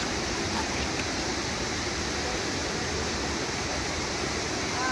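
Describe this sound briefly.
River rapids rushing steadily over and between large boulders, a continuous roar of white water.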